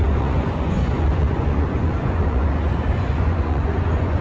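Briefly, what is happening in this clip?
Steady low rumble of a long subway-station escalator running as it carries riders down.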